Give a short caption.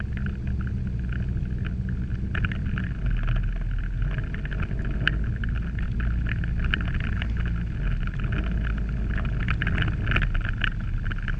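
A car driving along a city street, heard through a camera mounted outside the car: a steady low rumble of road and wind noise on the microphone.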